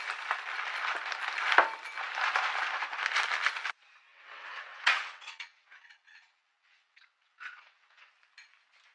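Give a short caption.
Dry cereal clusters poured from a plastic bag into a ceramic bowl.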